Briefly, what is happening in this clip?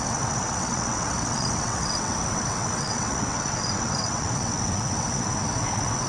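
Crickets and other insects trilling steadily: a constant high trill with short repeated chirps over it.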